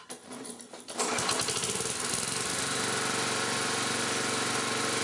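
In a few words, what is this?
lawn mower engine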